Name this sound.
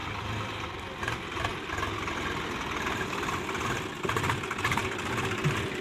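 tractor engine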